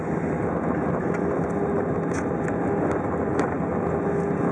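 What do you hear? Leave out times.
Airbus A320 cabin noise while rolling along the ground after landing: a steady engine tone over a rumble from the undercarriage, with a few light knocks.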